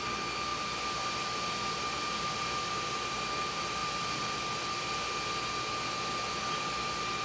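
Steady whirring hum of a running motor with a constant high-pitched whine.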